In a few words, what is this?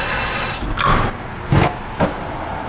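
tap water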